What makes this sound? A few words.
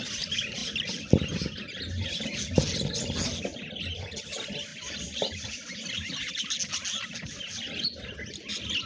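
budgerigar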